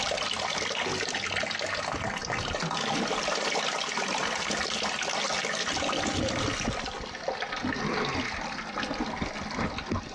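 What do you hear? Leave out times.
Water pouring from a steam boiler's opened pipe fitting and splashing into a bucket of sludgy water, flushing mud out of plugged piping to the low-water cutoff.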